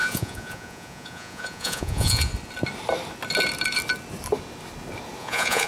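Light metal-on-metal clinks and knocks, with one soft low thump about two seconds in, as the cylinder head of a Polaris Sportsman 850 twin-cylinder engine is handled and set down onto the engine block.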